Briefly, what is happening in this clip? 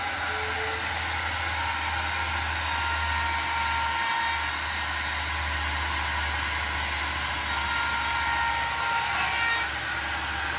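Benchtop router table running, with a 3/16-inch corner-round bit rounding over the edges of a small MDF block.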